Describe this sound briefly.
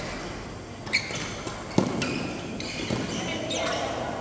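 Badminton rackets striking a shuttlecock in rallies: sharp, irregular cracks and shoe thuds on the court, over indistinct voices from the players, all echoing in a large indoor hall.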